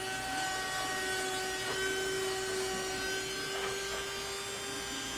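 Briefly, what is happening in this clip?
Shapeoko 2 tabletop CNC router carving into a wooden board: the spindle motor runs with a steady whine while the bit cuts and moves between spots of the design.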